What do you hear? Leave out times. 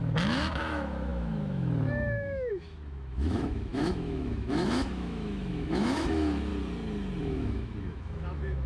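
BMW E92 M3's 4.0-litre V8 revved repeatedly through a valved aftermarket full exhaust system. Each throttle blip rises and falls in pitch, with sharp cracks between revs.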